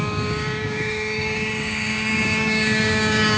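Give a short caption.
The small glow-fuel two-stroke engine (OS 46) of a radio-controlled model plane runs at a steady high-pitched whine in flight.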